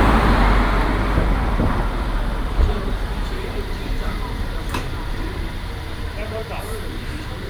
In the tribal main street, Many people go back to the tribe for consecutive holidays, Paiwan people
Taitung County, Taiwan, 5 April, 19:27